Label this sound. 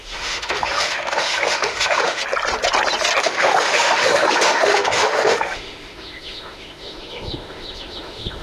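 water splashing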